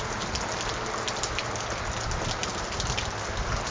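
A steady downpour of heavy rain, dotted with many sharp ticks of single drops striking.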